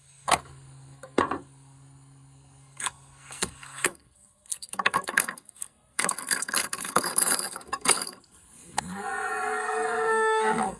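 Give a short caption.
Cattle mooing.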